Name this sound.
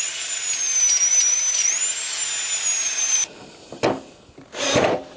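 cordless drill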